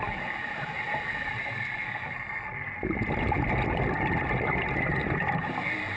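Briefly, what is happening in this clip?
Scuba diver breathing through a regulator underwater, heard through a camera's waterproof housing: exhaled air bubbling out in long rushes, each starting abruptly, about four of them.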